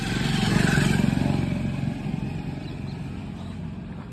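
A motor vehicle engine passing by, growing louder to a peak about a second in and then fading away.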